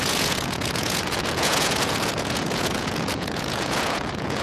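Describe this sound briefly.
Strong wind blowing across the microphone.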